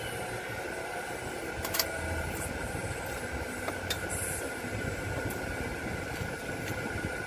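Steady hum of a car idling, heard from inside the cabin, with a few sharp crackles of aluminium foil being handled about one and a half and three and a half seconds in.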